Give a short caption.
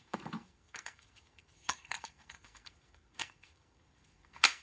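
Makita 9.6 V cordless screwdriver: a few clicks and knocks of plastic as the tool and its battery pack are handled.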